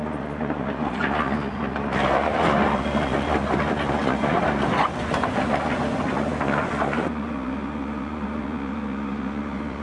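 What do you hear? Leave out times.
Hidromek HMK 140 LC crawler excavator at work: its diesel engine running steadily under load, with repeated loud bursts of scraping and crunching as the bucket digs into soil, rock and brush. The background changes abruptly several times.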